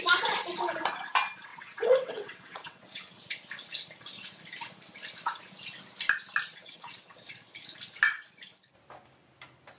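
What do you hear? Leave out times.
Water running from a kitchen tap.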